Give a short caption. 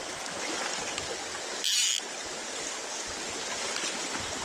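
Mountain stream running steadily over stones.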